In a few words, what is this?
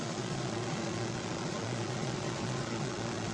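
keys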